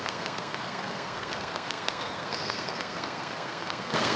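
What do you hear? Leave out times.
Steady rain falling in woodland.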